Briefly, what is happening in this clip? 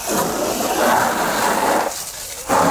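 Water spray rinsing loose mud and dirt off a truck's undercarriage.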